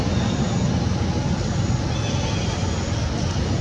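Steady low rumbling outdoor background noise, with a few faint, short high-pitched tones above it.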